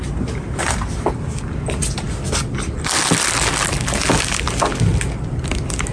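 Crinkling and rustling handling noise, with one louder rustle about two and a half seconds in and scattered faint clicks.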